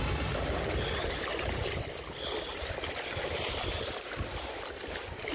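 Water sloshing and lapping against a shoreline rock, a steady noise that eases a little about two seconds in.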